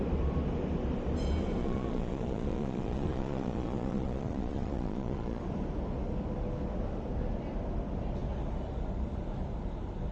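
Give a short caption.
Hong Kong Light Rail trains: one light rail vehicle running away from the stop, its rumble easing off.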